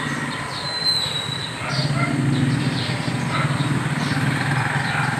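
Birds chirping in the trees: many short, high chirps and, about a second in, one drawn-out high whistle. A low steady hum sits beneath from about two seconds in.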